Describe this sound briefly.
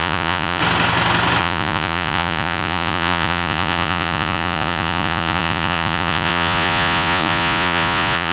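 Truck engine idling steadily, with a few short sharp knocks.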